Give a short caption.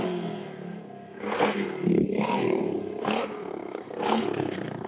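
Custom bobber motorcycle's 350 cc engine revving through twin aftermarket silencers.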